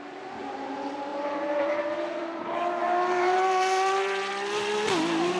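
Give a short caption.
Several Ferrari FXX K EVOs' V12 engines accelerating hard past and away, one after another. Each engine note climbs in pitch, breaks at a gearshift and climbs again, with the cars overlapping and a few sharp cracks from the exhausts.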